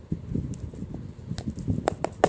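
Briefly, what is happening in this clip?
Scuffing and rustling of a savannah monitor moving and feeding on a towel.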